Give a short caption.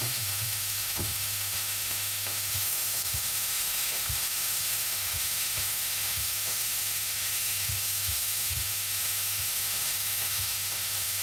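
Sliced vegetables sizzling as they stir-fry in a non-stick wok, with a wooden spatula knocking and scraping against the pan at irregular intervals. A steady low hum runs underneath.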